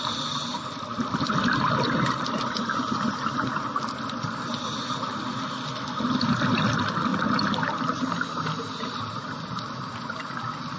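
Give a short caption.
Scuba regulator breathing heard underwater.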